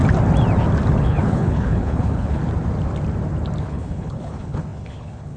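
Moving water, a rushing, gurgling ambience with a few faint short high chirps, fading out steadily.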